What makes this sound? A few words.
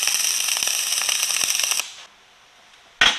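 MIG welder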